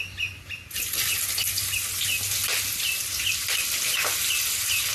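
Green chillies sizzling in hot tempering oil with mustard seeds, the sizzle starting about a second in, with several sharp pops from the spices. A bird chirps repeatedly in the background.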